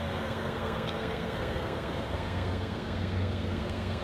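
An engine running steadily, a low droning hum under a dense rushing noise, swelling slightly about halfway through.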